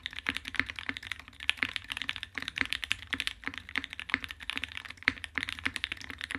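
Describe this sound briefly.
Continuous fast typing on a custom 60% mechanical keyboard with lubed and filmed Gateron Black Ink V2 linear switches in a top-mounted aluminium plate with no dampening, under GMK keycaps; dense key clacks with a few short pauses.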